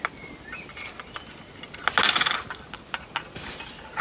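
Fine copper weaving wire being wrapped by hand around two thicker copper wires: light ticks and clicks of wire against wire, with a brief rasping scrape about two seconds in that is the loudest sound.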